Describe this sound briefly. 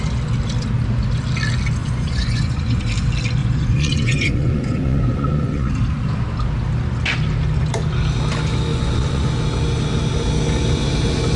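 Drill press coolant pump running normally, coolant splashing and pouring into the tank's screened return over a steady low motor hum.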